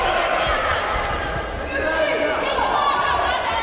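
Boxing crowd shouting, several voices calling out over one another, some calls held long.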